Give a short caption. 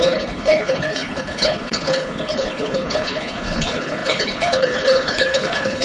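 Livestock bells on grazing water buffalo clanking unevenly, several bells at different pitches ringing on and off as the animals move their heads.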